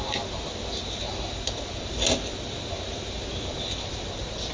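Small hard parts being handled off to the side: a light click, a second click, then a sharper knock with a short ring about two seconds in, over a low steady hum.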